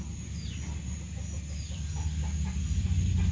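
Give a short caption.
Chickens clucking over a steady high-pitched insect drone and a low rumble.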